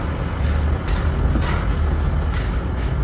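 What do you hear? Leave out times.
Steady low rumble of a vehicle workshop.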